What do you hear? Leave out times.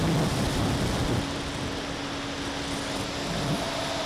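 Carbon-Z Cub RC plane's electric motor and propeller humming at a steady pitch under heavy wind rush on the onboard camera's microphone.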